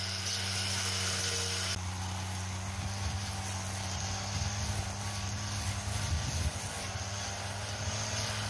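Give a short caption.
Brush cutter engine running steadily at high speed while its spinning head mows through grass and weeds.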